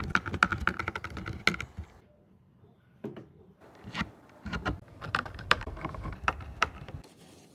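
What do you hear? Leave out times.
Screws being driven by hand with a screwdriver into a PVC base: rapid clicking and creaking.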